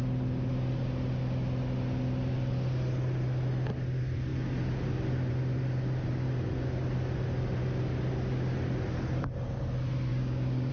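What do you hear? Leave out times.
Single-engine light aircraft's piston engine and propeller heard from inside the cabin, a loud steady drone during takeoff and climb, with two brief drops in the latter part.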